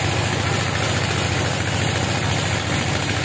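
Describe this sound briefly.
Band sawmill running steadily, its blade cutting through a white teak (Gmelina arborea) log: a constant low machine drone with sawing noise over it.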